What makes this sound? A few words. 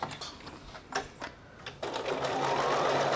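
sewing machine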